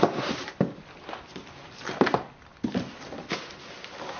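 Unpacking a cardboard shipping box by hand: a bubble-wrapped package and cardboard rustle and scrape, with several sharp knocks spread through.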